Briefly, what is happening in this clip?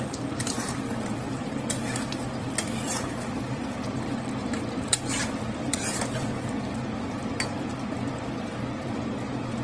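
Potato slices and drumstick pieces frying in masala in a kadai, sizzling steadily while a metal spatula stirs them, with irregular sharp clinks and scrapes of the spatula against the pan.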